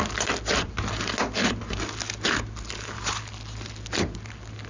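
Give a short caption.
Hands kneading and pressing a large mass of thick slime studded with small foam beads.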